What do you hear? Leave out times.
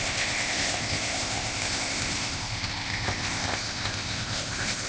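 Echo SRM-230 two-stroke string trimmer running at cutting speed, its line working through weeds and grass down to bare dirt.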